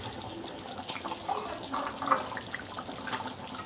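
Thick chicken and potato curry simmering in a pan, bubbling with scattered soft pops, over a steady high-pitched whine.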